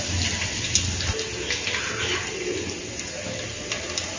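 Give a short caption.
Hot oil sizzling softly in a pot as a tempering of vadagam, cumin and asafoetida fries.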